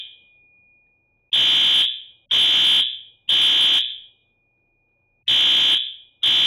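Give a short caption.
Fire alarm sounding the temporal-three evacuation pattern.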